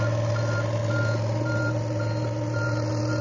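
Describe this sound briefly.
Hitachi mini excavator travelling on its tracks, its diesel engine running steadily under a continuous, evenly spaced travel-alarm beep.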